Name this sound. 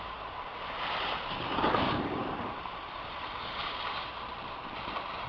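skis on snow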